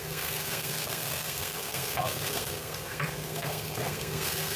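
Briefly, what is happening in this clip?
Diced eggplant sautéing in oil in a stainless steel skillet, sizzling steadily, while a slotted spatula stirs it and knocks and scrapes against the pan with scattered clicks.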